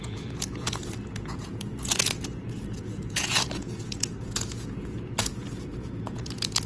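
Wax-paper wrapper of a 1985 Fleer baseball card pack being peeled and torn open by hand: soft crinkling broken by several louder, short tearing crackles.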